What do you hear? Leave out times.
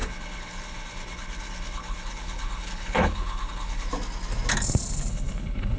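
The record-changer mechanism of an Antique Apparatus replica of a Wurlitzer 950 jukebox cycling a 45 rpm record onto the turntable.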